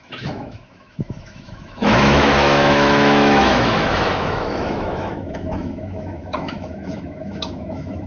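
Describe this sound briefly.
Concrete pan mixer running steadily, its blades and roller churning sand and cement with a constant rattle of grit and many small clicks.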